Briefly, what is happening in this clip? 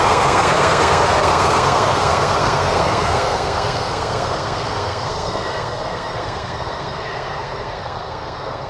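Jet airliner passing.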